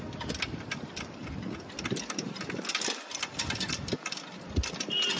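Motor rickshaw riding along, its engine running under a constant clatter of rattles from the body. A short, steady high-pitched tone sounds near the end.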